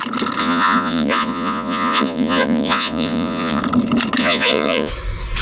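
Anchor windlass solenoid box being opened by hand: a run of small clicks, knocks and light metallic rattles and scrapes over a faint steady hum.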